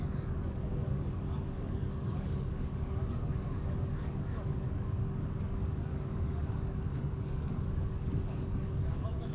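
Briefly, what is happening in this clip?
Busy public square ambience: a steady low traffic rumble and hum under the voices of people talking nearby.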